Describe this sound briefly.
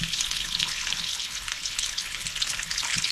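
Bacon strips sizzling and crackling in a frying pan, with a fork now and then tapping and scraping against the pan as the strips are turned.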